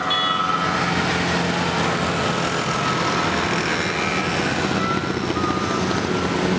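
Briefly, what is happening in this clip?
Many motorcycles riding past one after another, their engines running and rising and falling as each goes by.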